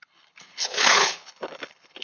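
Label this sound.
masking tape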